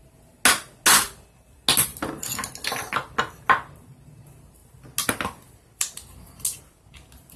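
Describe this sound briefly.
Sharp clicks and clatter of small hand tools, a pointed pick and pliers, knocking against an Oakley X Metal sunglasses frame and the cutting board.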